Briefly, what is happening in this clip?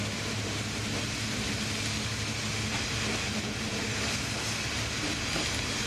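Diesel train pulling away from a station.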